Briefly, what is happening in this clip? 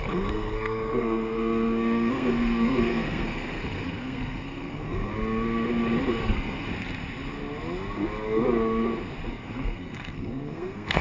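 A racing jet ski's engine, heard from on board, revving up and easing off again and again as it rounds the turns, over a steady rush of spray and wind. Two sharp thumps cut through.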